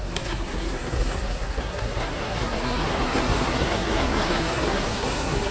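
Steady rush of churning, foaming inlet water around concrete pier pilings, mixed with wind on the microphone; it swells a little in the middle.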